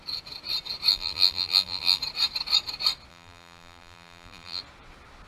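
Bow saw cutting through a wooden pole, with quick back-and-forth strokes for about three seconds, then stopping.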